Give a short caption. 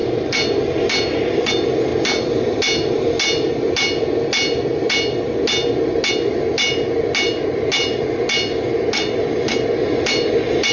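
Ball-peen hammer forging hot steel on a railroad-rail anvil.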